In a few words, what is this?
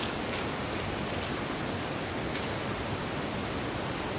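plastic bag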